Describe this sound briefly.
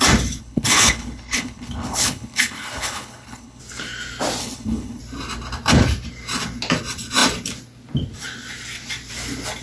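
Hand wood chisel paring and scraping wood out of a cavity in a bass guitar body, working across the grain: irregular clicks, cracks and scrapes.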